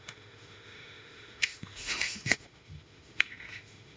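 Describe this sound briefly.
Cat pawing at a plastic ball-track toy, its balls knocking inside the track.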